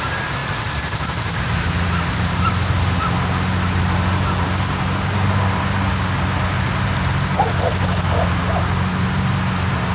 Poznan, Morasko, field road - third conversation
this is the third kind of cricket sounds i picked up on the same road. interesting that same animal uses so many different sounds within one area and time frame.